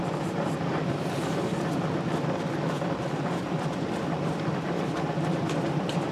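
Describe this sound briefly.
Dry corn husk rustling and crackling faintly now and then as it is folded shut around a tamale, over a steady low hum.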